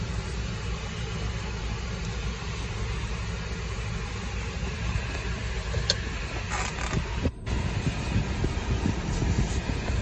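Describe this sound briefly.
Low, steady rumble of a Jeep Grand Cherokee moving slowly, heard from inside the cabin: engine and tyre noise.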